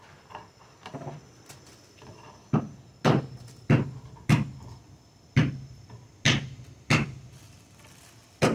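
Chopping: about eight hard, sharp blows at an uneven pace, one every half second to a second, after a few lighter taps.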